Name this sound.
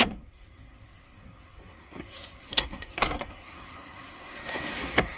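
bed platform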